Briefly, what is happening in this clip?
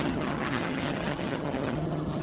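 Yamaha WaveRunner four-stroke personal watercraft engine running steadily at speed, with wind on the microphone and the hiss of water.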